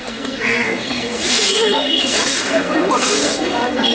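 Bundle broom sweeping packed-earth ground in swishing strokes, about three of them, starting about one and a half seconds in.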